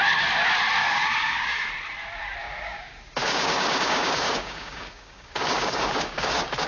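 Film soundtrack gunfire: after a loud rushing noise that fades over about three seconds, a machine gun fires rapid bursts, one of about a second about three and a half seconds in and another about two seconds later, followed by a few short, separate shots.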